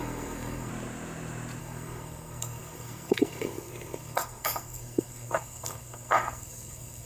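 Metal pot and spoon clinking and knocking as boiled sweet potatoes are handled in the pot: a handful of short sharp clinks starting about three seconds in, the loudest first, over a faint steady hum.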